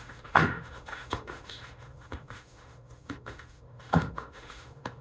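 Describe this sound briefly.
Tarot cards being handled: about half a dozen sharp card snaps and taps at irregular intervals, over a faint low steady hum.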